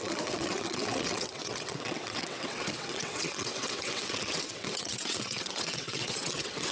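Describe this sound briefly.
Lego train running on plastic Lego track close to the microphone: a continuous clattering rattle of many small clicks from the wheels and track.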